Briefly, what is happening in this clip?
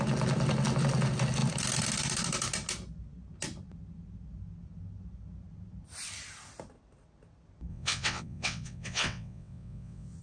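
Hands handling a plastic toy doll and its plastic accessory: several quick clusters of sharp plastic clicks, with two longer stretches of rubbing noise in between.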